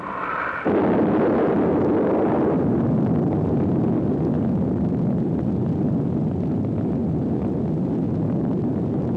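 Sound of the Zebra atomic test blast arriving: a sudden loud boom about half a second in, followed by a long rolling rumble.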